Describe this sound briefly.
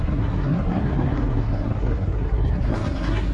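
Wind buffeting the microphone in a steady low rumble.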